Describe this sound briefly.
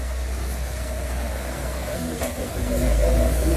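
A vehicle engine idling.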